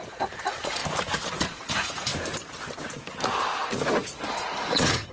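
A dog panting on a school bus seat, then a loud thump about five seconds in as the bus's roof emergency hatch is pushed open.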